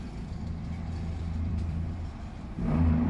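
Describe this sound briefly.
A car engine idling.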